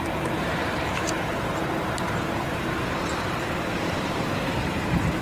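Boeing VC-25A (747) Air Force One's four jet engines at taxi power, heard from a distance as a steady, even noise with a faint low hum.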